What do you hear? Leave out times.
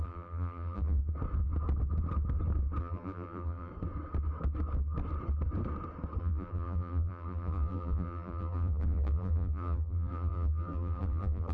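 Ride noise from a mountain bike descending rough grassy ground: a steady rumble of wind buffeting over a handlebar-mounted camera, with frequent rattles and knocks from the bumps, and a steady high hum throughout.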